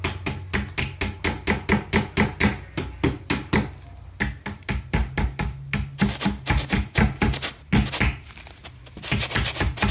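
Mallet tapping wooden dowels into the edge holes of an IKEA Kallax shelf panel: a fast run of light knocks, about four or five a second. The run pauses briefly about halfway and again near the end.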